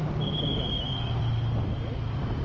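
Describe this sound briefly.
Motorcycle engine running at low speed in slow, dense traffic, with the hum of surrounding cars and motorbikes.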